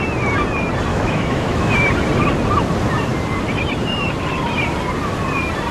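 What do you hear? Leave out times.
A steady rushing noise like surf or wind.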